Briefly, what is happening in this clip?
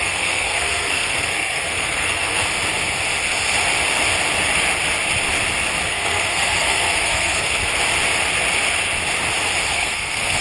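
Steady rush of wind buffeting the microphone mixed with skis hissing and scraping over groomed snow on a downhill run, swelling and easing as speed changes.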